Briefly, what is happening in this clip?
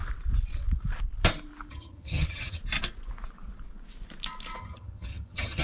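Scraping, rubbing and clatter of a small portable single-burner gas stove being handled and set in place.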